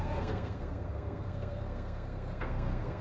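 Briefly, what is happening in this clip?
Hydraulic truck crane working under remote control.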